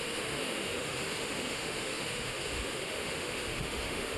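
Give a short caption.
Skyartec Wasp V3 electric RC helicopter in flight: a steady whirring rush from the rotor with a faint high motor whine that rises and falls.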